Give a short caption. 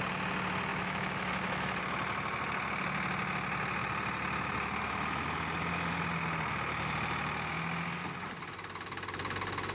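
Sonalika DI 745 III tractor's three-cylinder diesel engine running hard and steady, pulling a fully loaded trolley stuck in mud.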